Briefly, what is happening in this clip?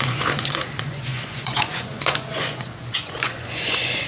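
Chopsticks and metal tongs clinking and knocking against bowls and a metal wok at irregular moments while curry noodles are served and eaten.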